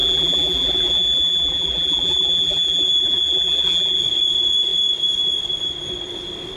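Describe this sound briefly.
Freight train rolling past, its wheel flanges squealing against the rail in long, high-pitched tones over a steady rumble of the cars.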